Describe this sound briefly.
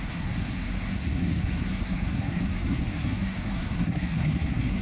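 Engine of an amphibious Truxor reed cutter running steadily as it drives through canal water, with water churning at its stern.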